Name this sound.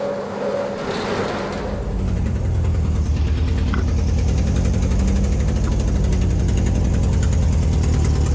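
van engine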